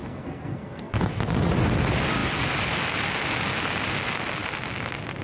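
Aerial fireworks: a quick cluster of shell bursts about a second in, followed by a long dense crackling hiss that slowly fades, with scattered sharp pops toward the end.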